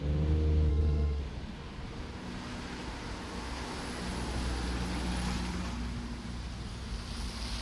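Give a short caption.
A motor vehicle's engine running nearby.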